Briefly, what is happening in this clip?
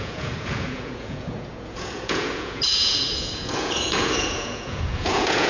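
Squash ball being struck by rackets and smacking off the court walls, with short high squeaks of players' shoes on the wooden floor.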